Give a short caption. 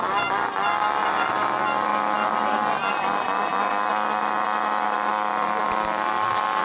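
Rally car engines revving and accelerating hard, their pitch rising and falling.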